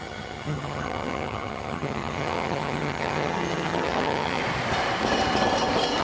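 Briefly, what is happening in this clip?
An Iyotetsu streetcar approaches and rolls across the diamond crossing with the railway line.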